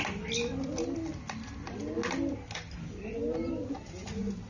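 Pigeons cooing in repeated low calls that rise and fall, with a couple of sharp clicks from a screwdriver working a screw in a plastic toy car's base.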